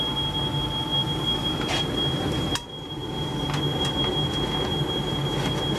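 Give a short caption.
A smoke alarm sounds a steady, shrill high tone, set off by smoke from the factory oil burning off a new gas furnace on its first firing.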